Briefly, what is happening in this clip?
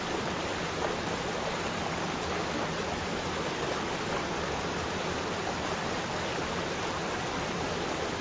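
Even, unchanging rush of running water, like a waterfall.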